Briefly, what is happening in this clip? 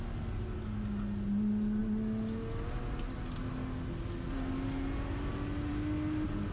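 Supercharged 3.5-litre V6 of a Lotus Exige 350 Sport, heard from inside the cabin while driven hard: its pitch climbs under acceleration and drops on lifts and downshifts several times over, above steady tyre and wind noise.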